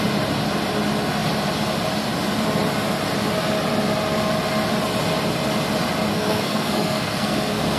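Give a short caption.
Tractor engine working under load while its forage chopper cuts and blows Napier grass, a steady drone with a few held tones over a rushing noise.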